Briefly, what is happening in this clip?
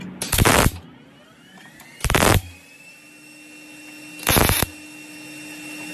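MIG welder laying short tack welds on a sheet-metal patch seam.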